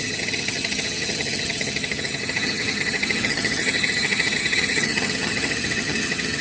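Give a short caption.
Two-stroke chainsaw engine idling steadily, not cutting.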